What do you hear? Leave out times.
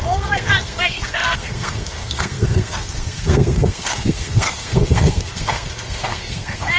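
Wind buffeting the microphone in gusts.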